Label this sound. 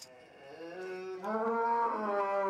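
cow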